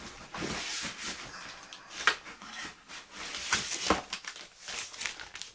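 Handling noise: rustling and light knocks as hard plastic graded-comic slabs are moved and set down, with the sharpest knocks about two and four seconds in.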